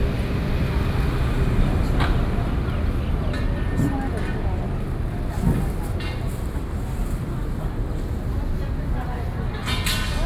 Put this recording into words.
Traffic Sound, Walking through the market, Sony PCM D50+ Soundman OKM II